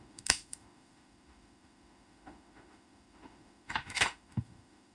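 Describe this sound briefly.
Sharp clicks and taps of small plastic and metal mobile-phone parts being handled and fitted into the phone's frame, some made with steel tweezers.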